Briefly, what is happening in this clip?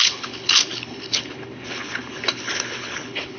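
Close-up chewing and crunching of a fresh spring roll with crisp lettuce, with scattered light clicks of a spoon against dishes.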